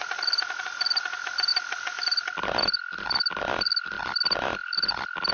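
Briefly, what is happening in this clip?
Outdoor chorus of calling frogs and insects.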